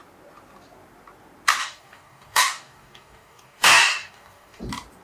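Four sharp plastic clicks and snaps, roughly a second apart, the third the loudest, as the parts of a handheld infrared thermometer's plastic casing are pressed back together during reassembly.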